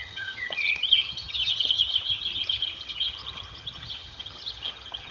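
Small birds chirping and twittering, with one clear whistled call that rises and falls about half a second in. Underneath are faint, irregular low knocks and rattles from a wheelbarrow loaded with kettlebells and weights rolling over block paving.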